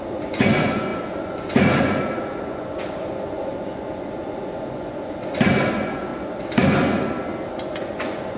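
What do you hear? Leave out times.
CNC hydraulic die hammer (25 kJ) forging table-knife blanks.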